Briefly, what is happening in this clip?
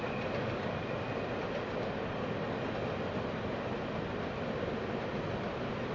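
Loaded coal cars of a freight train rolling steadily over a steel truss bridge: a continuous rumble of steel wheels on rail, with faint high squealing tones coming and going.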